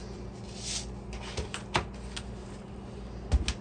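Dry breadcrumbs shaken from a canister into a plastic mixing bowl: a short rustling hiss about a second in, followed by a few light clicks. Near the end comes a louder knock as the canister is set down on the counter.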